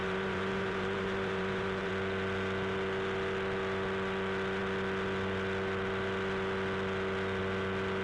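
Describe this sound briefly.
Powered parachute's engine and propeller running loud and steady at constant throttle, with no change in pitch.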